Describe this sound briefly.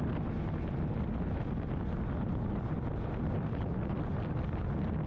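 Gatoma 200 motorcycle engine running at a steady cruise with an even low hum, under steady wind rush on the microphone.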